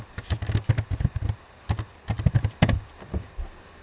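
Computer keyboard keys clicking in an irregular run of typing, a couple of dozen sharp clicks over about three and a half seconds.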